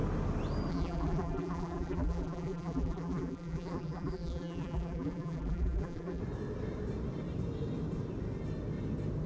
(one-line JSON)
{"title": "San Jacinto de Buena Fe, Ecuador - Buena Fe main street.", "date": "2016-03-02 16:30:00", "description": "While waiting the bus. Tascam DR100", "latitude": "-0.89", "longitude": "-79.49", "altitude": "108", "timezone": "America/Guayaquil"}